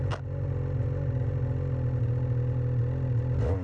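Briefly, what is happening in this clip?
Turbocharged two-stroke snowmobile engine breathing through a GGB Quiet Can aftermarket exhaust.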